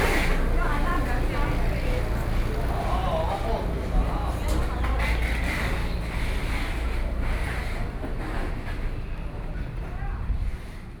中華市場, Hualien City - Walking through the market
Walking through the market, Traffic Sound
Hualien City, 信義街77巷4號, 29 August